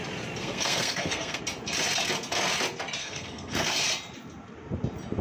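Metal clattering and scraping in several short bursts, like steel pieces being handled and knocked together.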